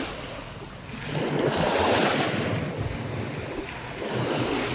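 Small sea waves breaking and washing up the shore, the surge swelling loudest about two seconds in and again near the end.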